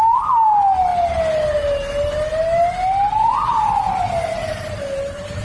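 Fire engine's siren wailing on an emergency run, its pitch sliding slowly up and down about every three seconds. It is loud as the truck passes and fades near the end as it pulls away.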